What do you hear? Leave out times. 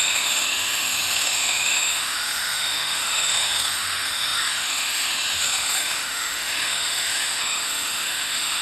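Ryobi P2900 hedge trimmer running and cutting through a shrub, its reciprocating blades buzzing steadily with small rises and dips as they bite into the branches.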